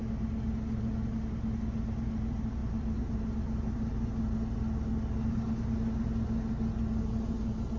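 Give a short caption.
Scania N230UB OmniCity bus's five-cylinder diesel engine running, heard from inside the bus: a steady drone with a strong hum whose pitch sinks slightly over the stretch.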